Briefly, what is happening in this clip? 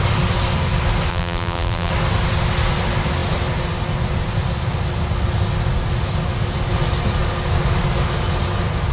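John Deere S670 combine running steadily: a constant deep engine rumble with a faint steady whine above it.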